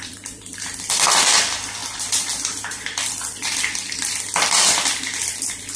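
Hot oil sizzling steadily in an iron kadai as ingredients fry, with two louder bursts of sizzle or spatter, one about a second in and one near five seconds.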